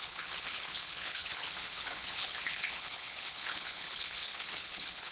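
Hot oil sizzling steadily around two skin-wrapped chicken galantine rolls searing in a non-stick frying pan, as the skin browns and seals.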